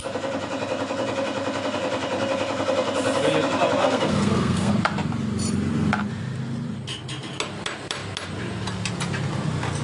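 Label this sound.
machine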